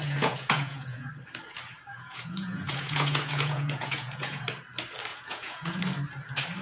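Paper and cardboard takeout packaging crinkling and rustling as it is opened and handled. Underneath runs a low hum that shifts in pitch a few times.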